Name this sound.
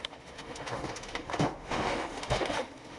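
tornado debris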